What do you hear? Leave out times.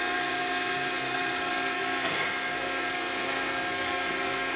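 Hydraulic power unit of a 200-ton down-acting hydraulic press running steadily, a whining hum of several pitches held level throughout.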